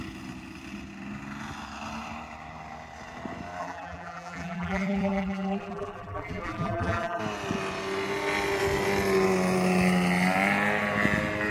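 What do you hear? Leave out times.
Engine of a large radio-controlled Extreme Flight Bushmaster model plane.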